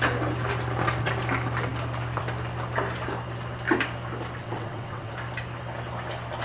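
Hot oil crackling as turon fry in a pan: scattered sharp pops and ticks, a few louder ones about three and four seconds in, over a steady low hum.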